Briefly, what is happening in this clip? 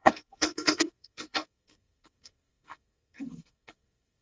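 Irregular clinks and scrapes of a spoon stirring in a cooking pan while ginger and garlic are sautéed.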